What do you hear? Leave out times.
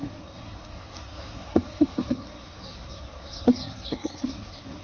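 Loquat branches being handled as fruit is picked off the tree.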